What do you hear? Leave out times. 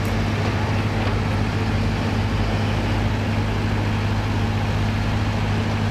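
Heavy vehicle engine idling steadily, a constant low hum, with a few faint clicks and knocks over it.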